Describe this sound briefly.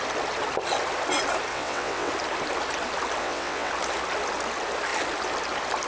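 Knife and cleaver chopping peppers on a round wooden chopping board: irregular sharp knocks, some in quick runs, over the steady rush of a flowing stream.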